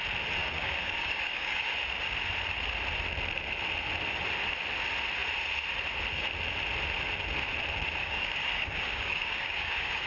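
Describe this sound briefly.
Freefall wind rushing over a helmet-mounted camera's microphone during a skydive, loud and steady.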